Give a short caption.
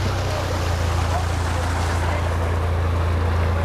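A narrowboat's diesel engine running at low revs while the boat is manoeuvred into a canal lock.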